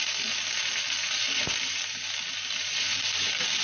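Hot oil sizzling steadily in a frying pan as curry leaves, mustard seeds and ginger-garlic paste fry in it, with one brief knock about one and a half seconds in.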